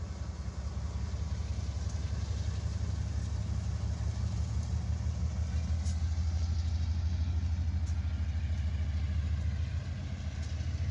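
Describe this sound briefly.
Ferromex GE AC4400CW diesel locomotives passing a crossing.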